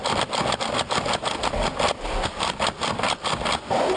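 Motorized Nerf blaster running and firing foam darts in a rapid, even stream, about five shots a second.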